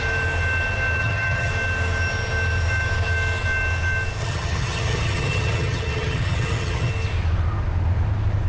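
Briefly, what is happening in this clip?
Norfolk Southern GE D9-44CW diesel locomotive leading a freight train past, its air horn sounding over the steady low rumble of the engine.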